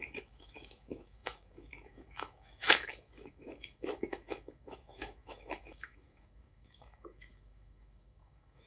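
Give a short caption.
Close-miked chewing and biting of food, a dense run of wet clicks and crunches.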